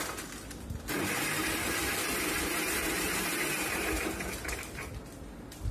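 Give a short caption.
Electric mixer grinder with a steel jar running at full speed, blending milk, ice cream and ice into a chocolate shake.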